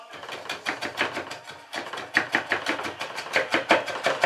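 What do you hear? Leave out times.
Kitchen knife finely chopping pickled jalapeños on a wooden cutting board.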